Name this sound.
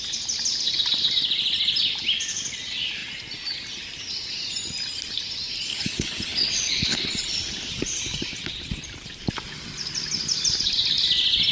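songbird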